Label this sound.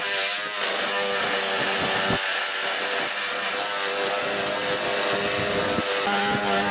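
power tool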